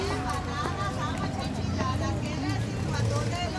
Parque Benito Juárez
Street food vendors
Siquichum, Guatemala, 1 July, 18:24